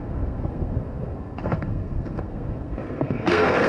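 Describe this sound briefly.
Skateboard wheels rolling on pavement.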